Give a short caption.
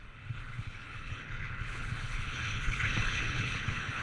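Skis hissing and scraping over soft, chopped-up snow under a wind rumble on the body-mounted camera's microphone.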